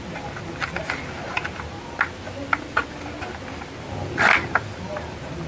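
Scattered light clicks and taps from hands handling the opened electric pencil sharpener's plastic housing and cutter, with the loudest knock about four and a half seconds in. The sharpener's motor is not running.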